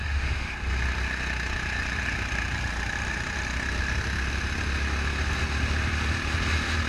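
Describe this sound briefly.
Onboard sound of a go-kart's small engine running hard at racing speed.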